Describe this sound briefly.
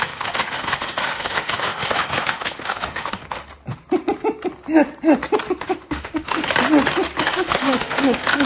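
Hungry Hungry Hippos plastic game clattering rapidly, with its hippo levers pressed over and over.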